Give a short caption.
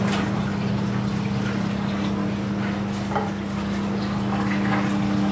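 Water running and splashing in a basin, with light knocks and clicks of handling, over a steady low electrical hum.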